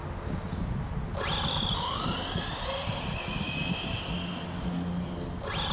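Losi No Prep drag car's brushless electric motor whining at full throttle as the RC car launches about a second in, the high whine sliding in pitch as it accelerates away. The same launch sound starts again near the end.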